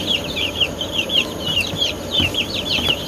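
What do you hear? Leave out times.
A brooder full of young chicks peeping nonstop, many short high cheeps overlapping into a continuous chorus.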